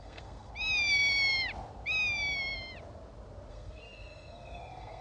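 Rough-legged hawk calling three times: drawn-out, slightly falling screaming whistles about a second long each, the third one fainter, over a steady background hiss.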